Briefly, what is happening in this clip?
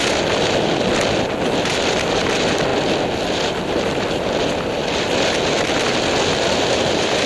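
Wind rushing over the microphone of a camera on a moving road bike, mixed with tyre noise on tarmac, swelling and easing with speed.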